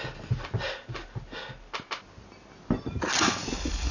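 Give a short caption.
Heavy panting breaths in the dark.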